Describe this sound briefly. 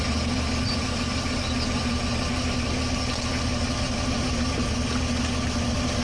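Vehicle engine idling steadily, with a few sharp clicks and knocks.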